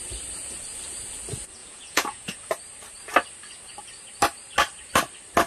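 A large knife chopping into the end of a bamboo section to split it: a few lighter strikes, then four sharp, loud chops about a third of a second apart. A steady high insect drone sits behind.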